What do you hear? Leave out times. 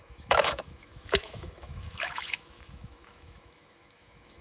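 Water sloshing, trickling and pouring as toy cars fall into and are moved through it, with sharp clicks and knocks scattered irregularly throughout.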